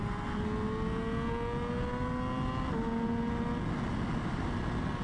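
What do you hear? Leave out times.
Yamaha R6 RJ15's 600cc inline-four engine running at high revs under hard acceleration at very high speed, with heavy wind rush. Its pitch climbs slowly, with several sudden drops as it shifts gear or the throttle eases.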